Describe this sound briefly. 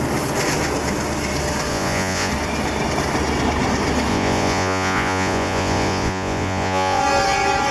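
Rebuilt ALCO WDM-3A diesel locomotive and its train passing close by: the engine running under load and the coaches' wheels clacking over the rail joints.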